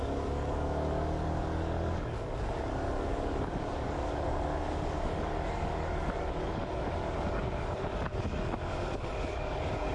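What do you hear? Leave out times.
A road vehicle's engine running under way, with wind and road noise.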